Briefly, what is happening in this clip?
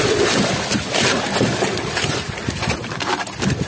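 Water splashing and sloshing with irregular knocks as a bobo fish trap is hauled up from the sea by rope, with wind buffeting the microphone.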